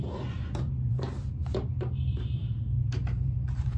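Small plastic camera mounts and packaging being handled: a string of light clicks and rustles over a steady low hum.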